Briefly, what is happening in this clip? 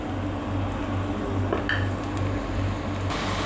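Chopped onion sautéing lightly in hot oil in a frying pan, a steady sizzle, with a spatula scraping through it and tapping the pan a few times as it is stirred.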